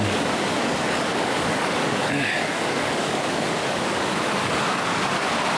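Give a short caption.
River water rushing past.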